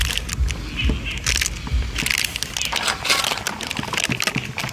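Clear plastic bag crinkling and rustling in short, irregular bursts as cooked rice is squeezed and shaken out of it into a steel bowl.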